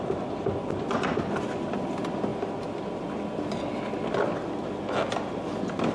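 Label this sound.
plastic trim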